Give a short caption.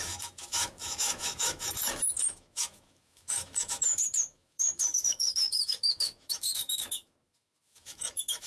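A hacksaw cutting through the wooden wedge and handle end of a hatchet: quick, even back-and-forth strokes in several runs, with short pauses between them.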